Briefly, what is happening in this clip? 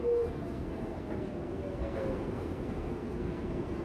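R142A subway car running on the rails: a steady rumble of wheels on track.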